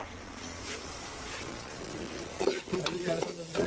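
Sliced onions and green chillies sizzling in hot oil in a large metal pot. From about two and a half seconds in, a metal spoon scrapes and clatters against the pot as they are stirred.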